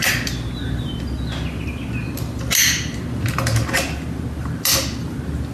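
Sharp metallic clicks and taps as a compression tester's hose and brass fitting are handled and threaded into a spark plug hole on a Continental flathead four-cylinder engine: three distinct clicks, the loudest a little under halfway through, over a steady low shop hum.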